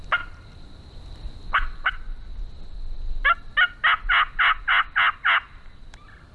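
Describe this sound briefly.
Turkey yelping.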